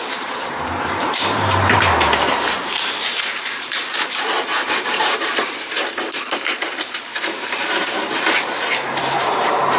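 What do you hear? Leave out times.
Hands pressing and rubbing a tape-on overfender flare into place, with irregular sharp clicks and taps and handling rustle throughout.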